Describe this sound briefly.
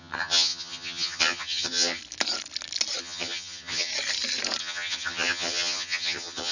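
Whole spices (dried red chillies, bay leaves, cloves, peppercorns, cumin, cardamom) sizzling and crackling in hot mustard oil in an iron wok, stirred with a metal spatula.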